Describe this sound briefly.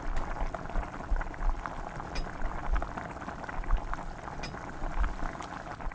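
Chicken curry boiling hard in a pot, its thick sauce bubbling and popping continuously and irregularly, with scattered sharper pops.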